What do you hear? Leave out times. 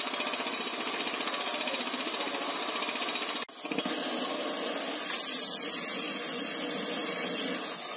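MK5 rock drill running steadily as it bores into rock.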